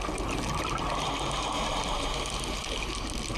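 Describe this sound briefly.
Muffled underwater sound heard through a diving camera's housing.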